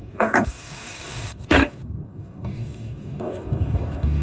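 Bread dough handled on a wooden butcher-block board: two quick knocks about half a second in, then one louder knock about one and a half seconds in.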